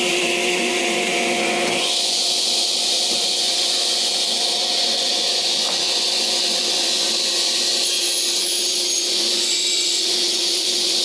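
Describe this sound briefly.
Holytek D405M Plus sliding panel saw running with a steady multi-tone machine hum.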